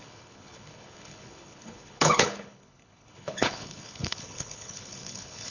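Handling noises as bread sandwiches are laid into an open electric sandwich toaster: a brief loud clatter about two seconds in, then a few sharp taps and knocks over a light hiss.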